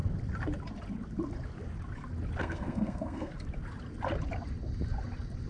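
Wind buffeting the microphone as a steady low rumble, with small waves lapping and slapping against the side of a drifting boat now and then.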